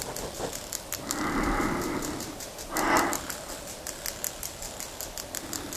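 Bull moose grunting: a breathy grunt about a second in lasting about a second, a shorter one about two and a half seconds in, and another starting at the very end. Faint irregular ticking sits high above them.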